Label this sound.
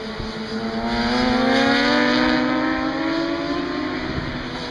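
motorcycle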